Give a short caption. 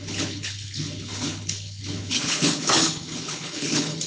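Kitchen tap running into a stainless steel sink while glasses and steel cups are rinsed by hand under the stream, with the water splashing and dishes clinking now and then.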